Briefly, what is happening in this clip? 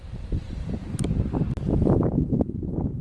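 Wind buffeting the camera microphone in uneven gusts: low rumbling blasts that come and go.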